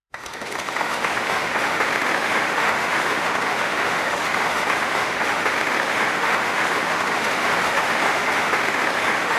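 Applause, many hands clapping, starting after a brief silence and swelling over the first second, then holding steady.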